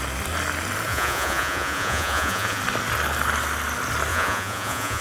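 Sliced zucchini, onion, garlic and fresh mint sizzling steadily in oil in a pan while a wooden spatula stirs them.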